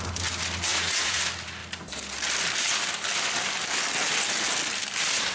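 Brown masking paper and blue painter's tape being pulled off a car door by hand, crackling and rustling, stopping shortly before the end.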